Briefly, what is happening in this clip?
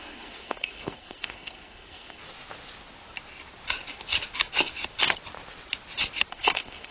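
A series of sharp clicks and knocks, as of small objects being handled.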